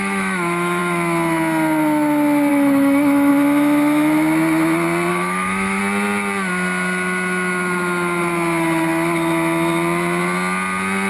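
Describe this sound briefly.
Honda CBR600RR's inline-four engine at racing speed, with wind rushing past. The engine pitch sinks and climbs again through the corners and drops sharply several times as the bike shifts up.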